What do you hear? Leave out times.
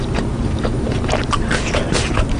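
A person chewing food close to a microphone: faint, irregular wet clicks and small crunches.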